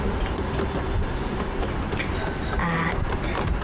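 Computer keyboard typing: irregular, scattered key clicks as text is entered into a form field.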